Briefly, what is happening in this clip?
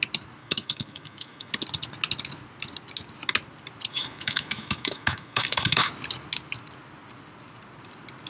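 Typing on a computer keyboard.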